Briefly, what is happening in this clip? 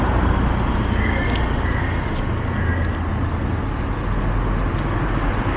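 Steady street traffic noise: an even low rumble of vehicles.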